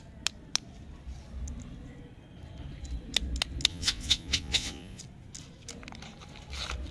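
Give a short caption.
Plastic wrapper of a chewy lollipop being handled and opened with the fingers: sharp crinkly clicks, three spaced ones.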